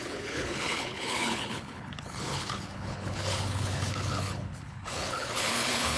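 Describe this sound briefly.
Redcat Gen8 RC crawler's electric motor and geared drivetrain whining under throttle as its tyres dig and spin through loose dirt. The sound is continuous for most of the time.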